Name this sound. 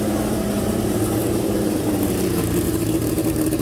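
car engine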